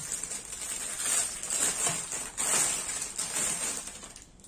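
Clear plastic packaging bag crinkling and rustling in the hands as it is opened and a fabric item pulled out, an irregular run of crackles that dies away near the end.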